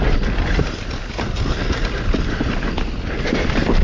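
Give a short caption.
Electric mountain bike descending a steep loamy dirt trail: tyres rolling over dirt and roots, with a steady low rumble and frequent knocks and rattles from the bike.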